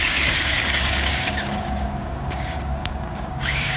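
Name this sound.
RC truck motor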